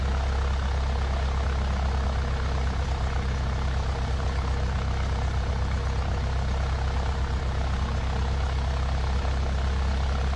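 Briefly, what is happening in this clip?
Cessna 152's four-cylinder air-cooled piston engine and propeller idling steadily, a loud low drone heard inside the cabin.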